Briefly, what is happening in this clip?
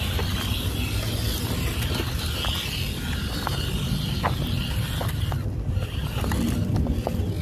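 Small electric motor and gears of a 1/18-scale Hobby Plus CR-18 RC crawler whining as it crawls over trail terrain, easing off briefly a couple of times, with scattered clicks of tires and chassis on rock and dirt.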